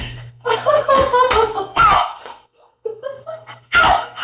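A woman laughing hard in several bursts, with a short pause in the middle and two high squeals of laughter near the end.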